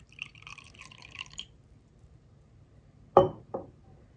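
Sake poured in a thin stream from a glass carafe into a small ceramic sake cup for about a second and a half. Then the glass carafe is set down on the table with two knocks, the first loud and the second quieter.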